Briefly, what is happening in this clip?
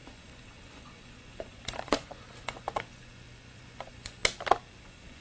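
A dog and a cat play-fighting on a wooden floor.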